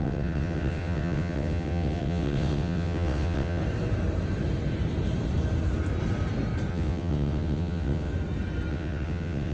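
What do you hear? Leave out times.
Union Pacific intermodal freight train's flatcars rolling past over a level crossing: a loud, steady rumble of wheels on rail.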